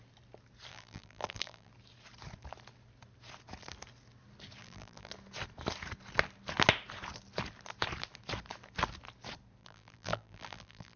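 White fluffy slime being stretched, squeezed and pressed by hand, giving off irregular crackles and small pops that come thickest about halfway through.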